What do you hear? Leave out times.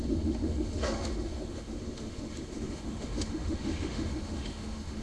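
Steady low rumble of motor vehicle traffic, with a few faint clicks scattered through it.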